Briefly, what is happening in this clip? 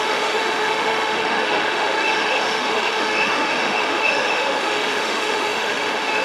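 Trenitalia passenger and couchette coaches rolling steadily past, their wheels on the rails making an even rolling noise.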